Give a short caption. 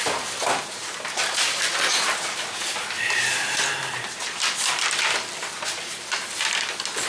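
Paper handling around a table: sheets rustling and pages being turned, with irregular small clicks and knocks.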